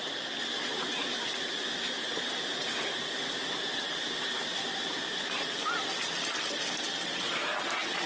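Steady high insect drone, with short crackles and rustles of dry leaves starting about five and a half seconds in and continuing to the end.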